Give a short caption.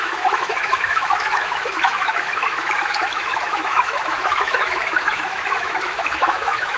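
Small forest stream babbling steadily, an even rush of water with fine splashing detail and no single splash standing out.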